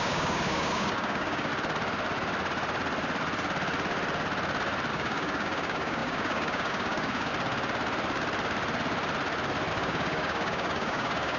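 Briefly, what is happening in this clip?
Navy Seahawk helicopter running with its rotor turning, very loud and steady, and lifting off.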